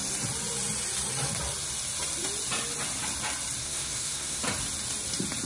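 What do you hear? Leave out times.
Ezo abalone, in the shell and sliced, sizzling on a hot steel teppanyaki griddle: a steady hiss with a few faint ticks.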